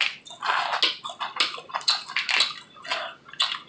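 Boiled crawfish shells cracking and being pulled apart by hand, along with chewing: an irregular run of crackles and snaps, about three a second.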